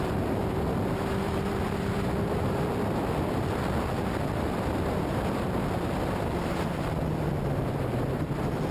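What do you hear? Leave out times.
Lotus 61 Formula Ford race car's engine running at racing speed under heavy wind rush.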